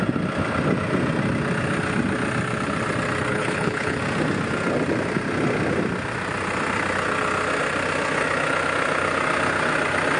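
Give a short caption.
New Holland T6020 tractor's diesel engine idling steadily.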